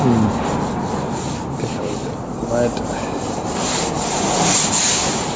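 Sandpaper rubbed by hand back and forth over the steel bodywork of a 1974 Ford Cortina Mk3, wearing off a black guide coat. The strokes get louder and harsher toward the end.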